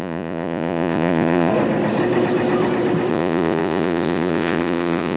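Boat engine running steadily, a continuous hum with a faint held tone.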